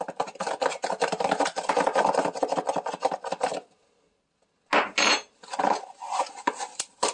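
Spoon scraping and tapping rapidly in a container of baking soda as a heaping spoonful is scooped and levelled, stopping abruptly about three and a half seconds in. After a second's gap come a few separate clinks and knocks of spoon against containers.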